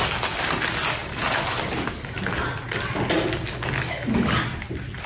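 Gift wrapping being torn and crinkled by hand: irregular rustling and small crackles, quieter near the end.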